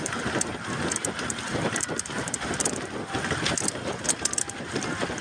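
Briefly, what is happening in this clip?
Steady road and wind noise of a vehicle travelling at speed, heard from inside, with many short crackles mixed in.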